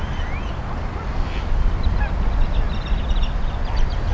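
Birds chirping and calling in short high notes and quick glides, with a rapid run of notes a little past the middle, over a low rumble of wind buffeting the microphone that grows louder about one and a half seconds in.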